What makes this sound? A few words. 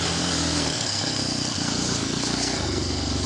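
motorcycle engine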